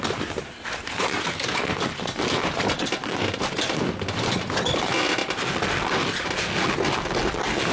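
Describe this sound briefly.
Fabric rustling and scuffing, with irregular soft knocks, as a spray cover's sewn-in rope edge is pressed by hand down between a folding kayak's cockpit coaming and deck.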